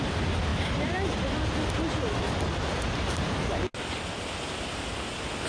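Steady rushing outdoor background noise with a few faint, distant voices. It drops out sharply about three and a half seconds in, then carries on a little quieter.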